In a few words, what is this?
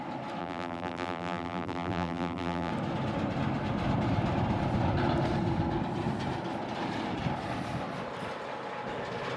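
gas engine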